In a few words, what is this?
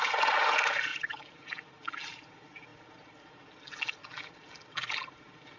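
mud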